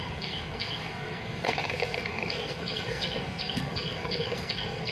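One sharp crunch a little under two seconds in, typical of a long-tailed macaque biting into sugarcane, over a run of short high chirps that repeat about two or three times a second.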